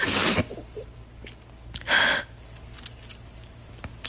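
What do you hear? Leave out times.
A woman crying.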